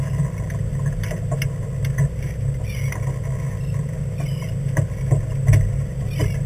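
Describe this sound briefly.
A fishing boat's engine running steadily with a low hum, with a few scattered knocks on the deck or gear.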